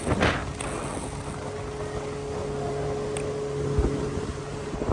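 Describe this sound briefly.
Motorboat engine running under way, with wind buffeting the microphone and water rushing past the hull.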